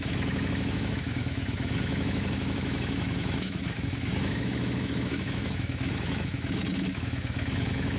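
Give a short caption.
Motorcycle engine idling steadily.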